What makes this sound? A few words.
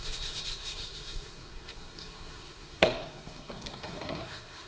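sugar sprinkling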